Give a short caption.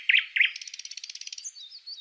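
Tit nestlings begging in the nest box.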